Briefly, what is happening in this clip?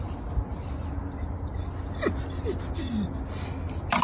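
Dry dog kibble poured from a plastic scoop into a storage bin of kibble.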